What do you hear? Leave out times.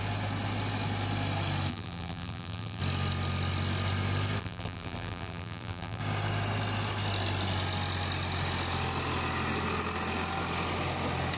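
Eicher 551 tractor's three-cylinder diesel engine running hard under load while pulling a tillage implement through dry soil.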